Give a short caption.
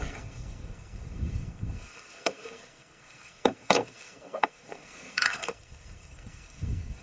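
Large kitchen knife chopping boiled quail eggs on a wooden cutting board. First come a few separate cuts.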